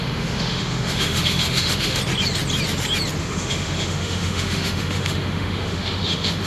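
Splitman GHK6 multitool's small saw blade sawing back and forth through a thin stick: a faint rasp of teeth on wood. Birds chirp faintly in the background.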